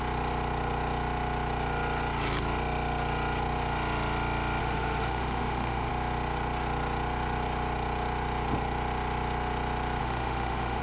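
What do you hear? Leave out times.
Gas engine of a Countyline 25-ton hydraulic log splitter running steadily while oak rounds are split. Its pitch dips briefly a few times as the engine takes load.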